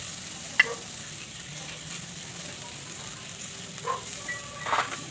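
Cuttlefish sizzling on a wire grill over hot charcoal as it is basted with a brush: a steady hiss, with a sharp pop about half a second in and a few short pitched sounds near the end.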